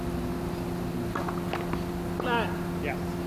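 Tennis serve on a hard court: three sharp knocks of the ball off the racket and the court about one and a half seconds in, followed by a short high-pitched sound, over a steady low hum.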